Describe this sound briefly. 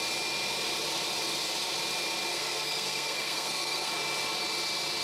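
Jet turbine of a JetBlue Airbus A320 at the gate, running with a steady high-pitched whine over a loud rush of air.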